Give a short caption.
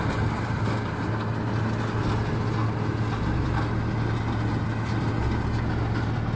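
Tractor's diesel engine running steadily under load as it pulls a mechanical sugar cane planter, with a constant low hum and a broad rumble of machinery.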